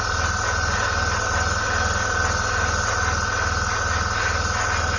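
Steady hiss of a Gaahleri GHAD-68 trigger airbrush spraying paint, with a low steady hum under it.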